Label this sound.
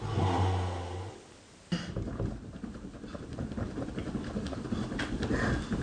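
fart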